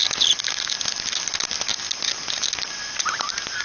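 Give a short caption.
Scattered clicks, taps and clatter of hand tools and small metal parts handled on a wooden workbench while a clothes iron is taken apart for scrap.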